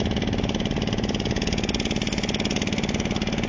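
Boat engine running steadily with a rapid, even chugging beat.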